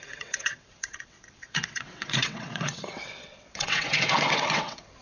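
Small clicks and taps of a diecast metal toy car being handled and set down on a wooden table, the sharpest tap about two and a half seconds in, followed by a brief rustling noise about four seconds in.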